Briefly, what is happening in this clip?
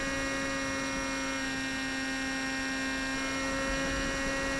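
Onboard sound of a model aircraft's motor and propeller running at a steady throttle, heard through a camera mounted on the plane: a loud, steady whine with some rushing noise, its pitch shifting slightly a few times.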